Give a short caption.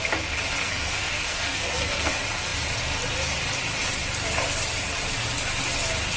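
Tandoori-marinated chicken drumsticks sizzling steadily in oil and reducing marinade in an open nonstick pan, browning uncovered, with a couple of light clicks of a steel spoon against the pan.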